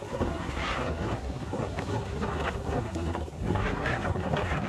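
Strong storm wind buffeting the microphone in gusts: a loud low rumble with rushing surges that rise and fall.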